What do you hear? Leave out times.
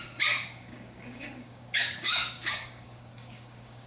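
Brussels Griffon puppies play-fighting, letting out high-pitched yips and barks in four quick clusters of two or three.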